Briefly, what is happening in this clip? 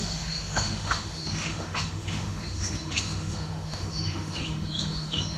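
Birds calling.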